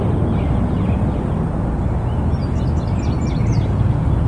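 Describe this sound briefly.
Songbirds chirping and trilling in short repeated phrases over a steady low rushing background noise.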